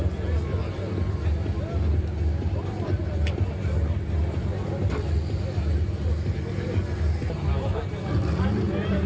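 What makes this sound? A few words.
car engine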